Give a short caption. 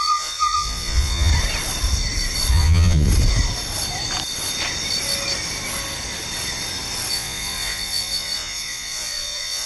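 Tamiya CR-01 Land Cruiser RC crawler driving over rough ground, its electric motor and gearbox running.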